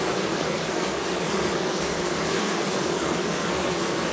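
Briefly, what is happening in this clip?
A large mass of honeybees buzzing steadily over an open hive box, a dense, unbroken hum.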